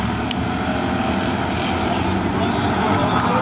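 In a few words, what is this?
race cars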